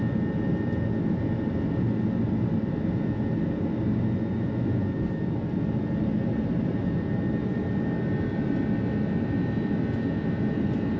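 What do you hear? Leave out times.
Airbus A330 jet engines at takeoff power, heard from inside the cabin through the takeoff roll and climb-out: a loud, steady rumble with a thin steady high tone above it.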